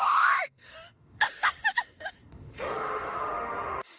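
A young woman's loud groaning cry, followed by several short sharp sounds and about a second of steady rushing noise near the end.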